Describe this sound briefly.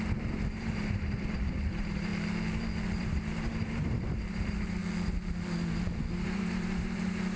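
A tricopter's electric motors and propellers hum steadily, as heard from a camera mounted on the aircraft, over a broad rush of air. The pitch shifts slightly now and then as the throttle changes.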